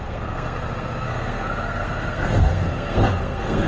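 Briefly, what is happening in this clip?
KTM 790 Adventure motorcycle's parallel-twin engine running steadily as it is ridden along a rough dirt trail.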